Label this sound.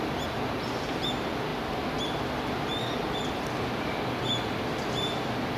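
bird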